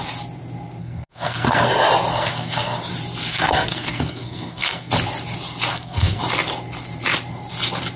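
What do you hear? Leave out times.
Plastic-gloved hands kneading crumbly pie dough in a ceramic bowl: soft, irregular crinkling of the thin gloves and scraping of the dough against the bowl.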